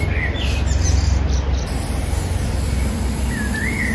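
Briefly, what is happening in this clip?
Outdoor background with a steady low rumble and a bird giving two short warbling chirps.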